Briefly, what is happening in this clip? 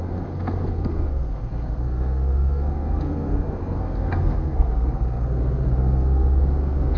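Car engine and road rumble heard from inside the cabin while driving, a steady low drone whose pitch steps up and down a few times as the car changes speed.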